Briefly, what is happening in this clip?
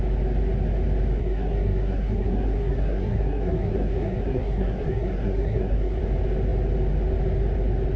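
Paris Métro MP05 rubber-tyred train running through a tunnel, heard from inside at the front: a steady rumble with a faint motor whine.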